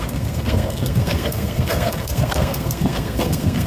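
A horse's hooves striking sand arena footing at a canter: a run of soft hoofbeats, a few a second.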